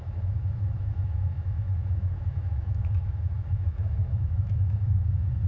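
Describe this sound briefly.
Shanghai Metro Line 15 train running through a tunnel, heard from inside the car.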